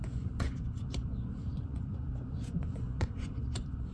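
Oracle cards being flipped by hand, a few light clicks and slides as cards come off the top of the deck, over a faint low hum.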